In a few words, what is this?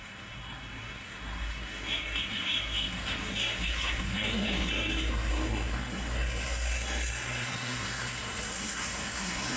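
motor vehicle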